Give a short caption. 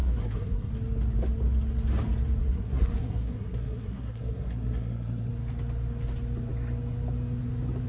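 Bus driving, heard from inside: a steady low rumble of engine and road with a constant hum.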